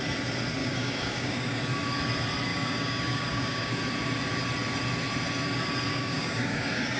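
Hand-held hair dryer running steadily: a constant rush of blown air with a motor hum.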